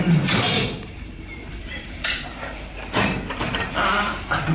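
Brief bursts of voices in a small room, with a single sharp click a little over two seconds in.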